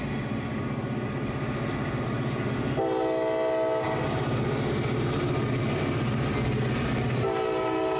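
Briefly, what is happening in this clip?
Diesel freight locomotive horn sounding for a grade crossing: a long blast, a short one and another long blast.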